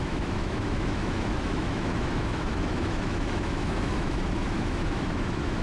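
Pacific Ocean surf breaking and washing in over a rocky shore: a steady, powerful low rush of churning water with no single wave standing out.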